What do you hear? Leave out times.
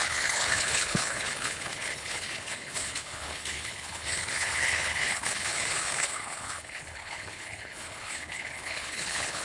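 Battery-powered TrackMaster Diesel 10 toy engine running along its plastic track.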